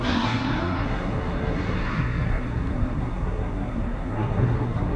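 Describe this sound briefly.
Indoor ice rink ambience: a steady low rumble.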